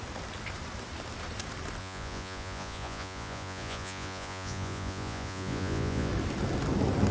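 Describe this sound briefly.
Overhead hanging spray sprinklers giving a steady hiss of water spray and falling droplets.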